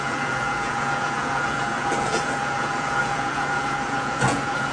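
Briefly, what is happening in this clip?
Electric stand mixer running at a steady speed, combining sugar, eggs, oil, vanilla and vinegar for cake batter, with a constant motor hum and whine.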